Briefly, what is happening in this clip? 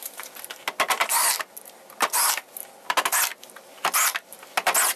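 Irregular sharp clicks and clatters of hands handling the hard plastic bottom case of a Yamaha MOXF8 keyboard as it is lined up for screwing back together.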